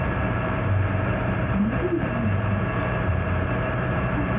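Loud, steady noise with a constant hum and several unchanging tones running through it, and a faint short wavering sound about two seconds in.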